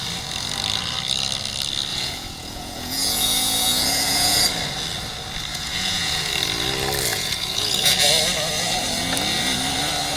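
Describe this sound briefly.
Dirt bike engine revving up and down as the rider accelerates over rough ground.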